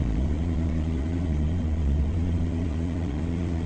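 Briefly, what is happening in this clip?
Mercedes-Benz O305 city bus heard from inside the passenger cabin.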